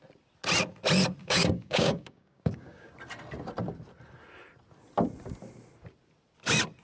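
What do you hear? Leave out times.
Cordless driver sinking screws through wooden battens into the shed siding in short trigger bursts. It comes in clusters of four or five quick pulses with pauses between screws.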